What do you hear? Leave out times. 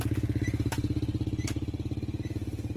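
A metal hoe chopping and scraping into dry, hard soil, several separate strokes.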